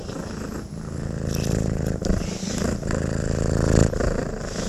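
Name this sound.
cat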